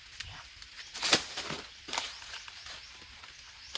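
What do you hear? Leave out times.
Parakeets shifting about on a hollow tree trunk: a string of sharp wing flutters and rustles.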